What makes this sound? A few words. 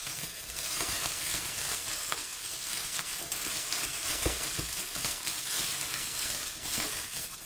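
bubble wrap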